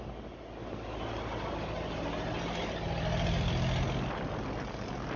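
Engine of a wooden cargo boat running steadily as the boat motors past close by through a sluice gate, over the rush of churned water; it grows loudest about two and a half to three and a half seconds in.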